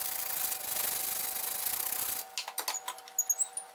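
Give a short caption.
Electric drill running with a steady whine as a small bit drills out the rivet of a cast-iron can opener.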